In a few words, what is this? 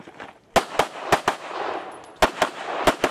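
pistol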